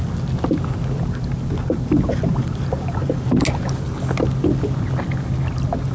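Small knocks and clicks from gear being handled on a fishing kayak, with one sharp knock about three and a half seconds in, over a steady low rumble.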